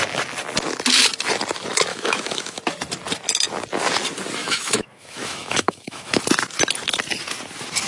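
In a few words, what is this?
handling noise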